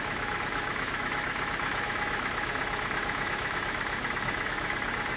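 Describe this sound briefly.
Horizontal band sawmill running steadily with a constant hum.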